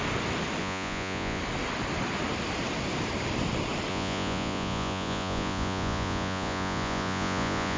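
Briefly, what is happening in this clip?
Ocean surf breaking and washing up a sandy beach, a steady rushing noise with wind rumbling on the microphone.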